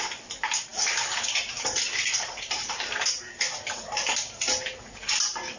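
Wooden spatula stirring shrimp, mussels, corn and potatoes in a wet sauce in a stainless steel wok: irregular wet scraping and knocking of food against the metal, dying down near the end.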